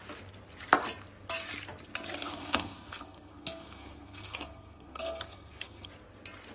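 Wooden spatula stirring chicken pieces in a large metal cooking pot, scraping and knocking against the pot's sides; several knocks leave a short metallic ring, the loudest about half a second in.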